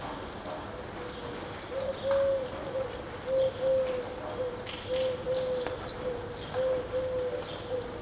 Raw field recording made from an open window. The sound of the rain, birds, neighbours, and also sounds from the interior of the house. Recorded using a Zoom H2n placed on the ledge of the window.
Catalunya, España, 19 April 2020, 08:30